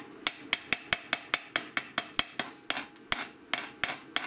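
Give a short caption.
Spring-handled chipping hammer striking slag off a 7018 stick-weld bead on steel.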